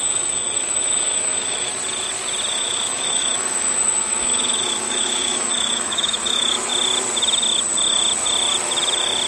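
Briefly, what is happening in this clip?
Turnigy Micro Quad's small electric motors and propellers whirring as it hovers and flies low, the pitch shifting with throttle.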